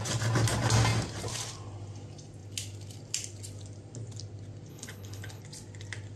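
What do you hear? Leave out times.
Knife trimming fat off raw chicken backs on a plastic-wrapped board: scattered small wet clicks and squelches.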